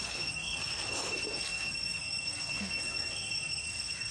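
A steady, high-pitched insect drone that holds one pitch throughout, with a few short faint chirps and light rustling clicks over it.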